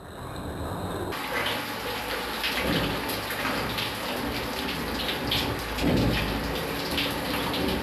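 Shower water running steadily and splattering over a person's head and body, with irregular splashes as hands rub water over the face.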